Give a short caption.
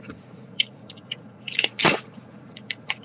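Irregular sharp clicks and cracks of white ABS 3D-print support material being pried and snapped off a printed buckle.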